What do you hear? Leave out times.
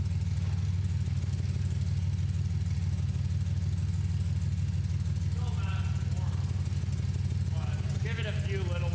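BMW E46 330Ci's M54 3.0-litre straight-six running very loud and steady through bare headers with no mid pipes, just after its first start.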